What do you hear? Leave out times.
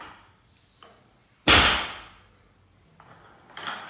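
Barbell loaded with bumper plates repeatedly dropped onto a lifting platform.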